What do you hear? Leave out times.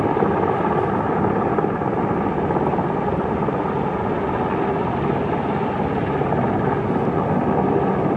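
Sikorsky UH-60 Black Hawk helicopter's twin-turbine engines and rotors running while it hovers with a chairlift tower section slung on a long line.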